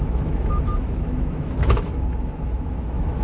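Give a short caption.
Steady low drone of engine and road noise inside the cab of a 1-ton refrigerated box truck driving at speed, with a few short sharp knocks or rattles along the way.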